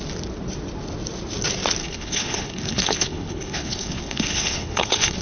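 Dry, cracked sand-cement being handled and crumbled by hand: gritty scraping and crackling, with two sharp cracks about three and five seconds in as pieces break off and crumbs fall.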